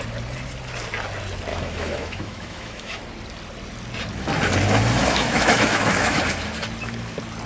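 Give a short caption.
Jeep Wrangler's engine working in low gear as it crawls up a rocky ledge, its pitch rising and falling in surges.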